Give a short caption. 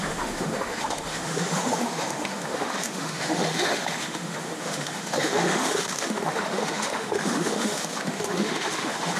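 Double-bladed kayak paddle dipping and splashing in calm sea water as a fishing kayak is paddled along.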